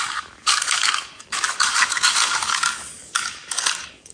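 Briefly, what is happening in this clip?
Small stainless steel screws rattling and clinking as a hand rummages through them in a plastic compartment box.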